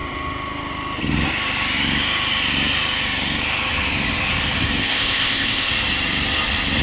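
Angle grinder running, at first with its disc spinning free. About one and a half seconds in it gets louder as the cutting disc bites into a rusty metal pipe, and it keeps grinding steadily through the cut.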